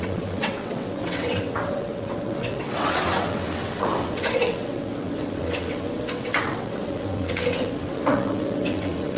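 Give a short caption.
Lift car running in its shaft, heard from on top of the car: a steady machine hum with frequent metallic clacks and rattles.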